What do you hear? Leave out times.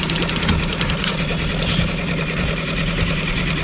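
A boat's motor running steadily at trolling speed, under the whir of a fishing reel being cranked as a hooked trout is reeled in. A few sharp knocks stand out over it.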